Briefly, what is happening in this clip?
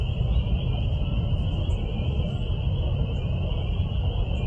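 Steady shrill chorus of many distant small calling animals, a dense pulsing trill that never stops, over a low rumble.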